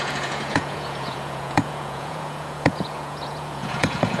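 Club hammer striking the top of a square wooden peg, driving it into lawn turf: four sharp blows about a second apart.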